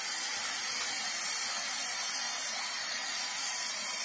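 Kitchen tap running a steady stream of water into a tub of split mung beans being rinsed, with a constant splashing hiss.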